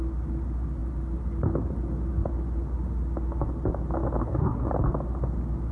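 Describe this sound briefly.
Fireworks display: aerial shells bursting.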